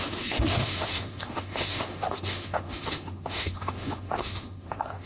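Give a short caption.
A person chewing a mouthful of a large hamburger, with many small wet mouth clicks and smacks.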